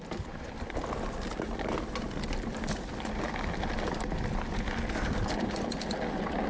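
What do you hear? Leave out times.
Mountain bike riding down loose, rocky dirt singletrack: tyres crunching over dirt and stones, with scattered clicks and rattles from the bike and a low wind rumble on the microphone, growing louder as speed builds.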